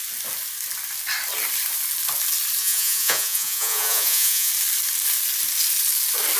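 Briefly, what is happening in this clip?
Eggs and cluster beans sizzling in a nonstick frying pan, a steady hiss, while a steel spoon stirs and scrambles them. Irregular scrapes and taps of the spoon against the pan come through the sizzle.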